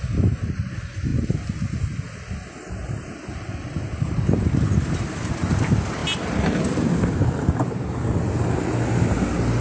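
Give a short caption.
Car driving along a road.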